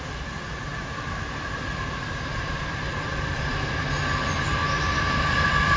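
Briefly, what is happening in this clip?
Colas Rail Class 70 diesel locomotive approaching and passing with a loaded spoil train, its engine growing steadily louder.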